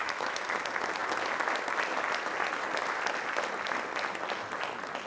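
Audience applauding, a dense spread of hand claps that starts suddenly and eases a little toward the end.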